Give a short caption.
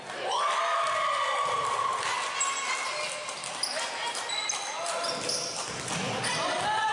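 Basketball game on a hardwood gym floor: the ball bouncing and players moving, with players' shouts and calls throughout, in a large gymnasium hall.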